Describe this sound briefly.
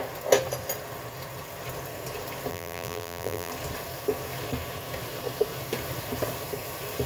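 Oil sizzling in a wok as food fries.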